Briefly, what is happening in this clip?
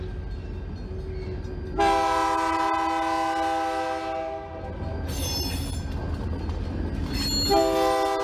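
Diesel locomotive's multi-note air horn sounding the grade-crossing signal: long, long, short, long, the last blast held longest. Under the horn is the steady low rumble of the locomotive and its hopper cars rolling past.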